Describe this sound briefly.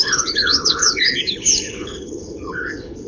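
Caged white-eye (pleci) singing in 'kriwik' style.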